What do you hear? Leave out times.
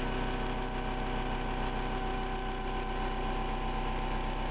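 PDi ReGen-X prototype motor-generator running steadily at about 1900 RPM, its rotor and commutator-switched coils giving a steady multi-toned hum and whine. It is running above the critical minimum frequency for ReGen-X operation.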